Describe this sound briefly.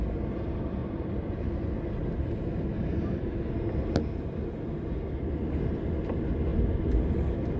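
Amtrak Capitol Limited passenger train in motion, heard from inside the car: a steady low rumble of the wheels running on the rails, with a few sharp clicks.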